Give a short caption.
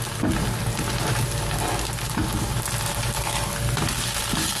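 Gochujang and yeolmu-kimchi pancake batter sizzling steadily in hot oil in a nonstick frying pan, louder and softer by turns. Spatulas pressing it flat give about eight short sharp clicks against the pan.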